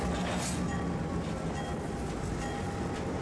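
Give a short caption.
EMD F7B diesel locomotive units pulling a passenger train past at close range: a steady diesel engine drone with the wheels rumbling over the rails and a few sharp clicks.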